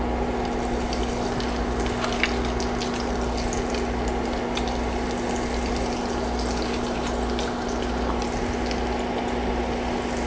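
Panko-breaded avocado slices deep-frying in hot oil in a saucepan: a steady sizzle with scattered small crackles.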